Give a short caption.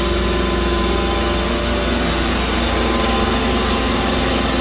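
iRobot Roomba i7 robot vacuum running on a hardwood floor.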